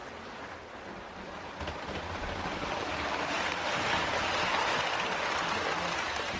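Model trains running past close by: a steady whirr and rattle of motors and wheels on the track, building to its loudest about four and a half seconds in and then easing off.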